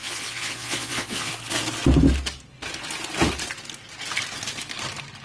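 Plastic bags crinkling and rustling as bookshelf speakers are pulled out of them, with a dull thump about one and a half seconds in and a smaller one a little later.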